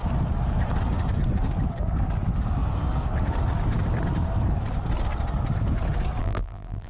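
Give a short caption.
Wind buffeting the microphone of a helmet camera with the running and trail noise of a Sur Ron X electric dirt bike riding dirt singletrack.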